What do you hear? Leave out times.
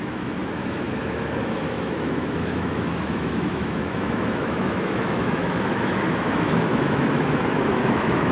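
Road traffic: a steady wash of vehicle noise.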